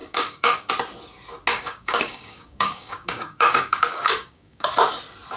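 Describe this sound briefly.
Wooden spoon stirring a watery lemon and sugar mixture in a plastic bowl, with scattered knocks against the bowl and clinks of a metal teaspoon.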